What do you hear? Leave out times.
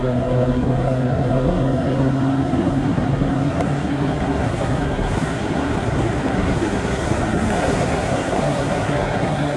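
Bayliner runabout's engine running at speed as the boat passes close, with a hiss of water off the hull.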